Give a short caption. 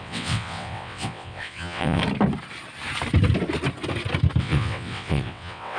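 Chunks of ice knocking and scraping together as hands dig through them in a boat's fish hold: irregular clunks, several in quick clusters, with no steady rhythm.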